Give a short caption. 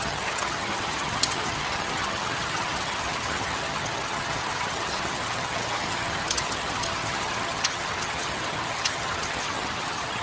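Sped-up rain recording: a steady hiss of rain with scattered sharp clicks of single drops.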